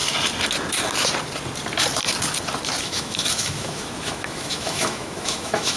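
Light scratching and clicking from a hamster moving about on a plastic cage platform, with scattered small ticks and one sharper click a little after halfway.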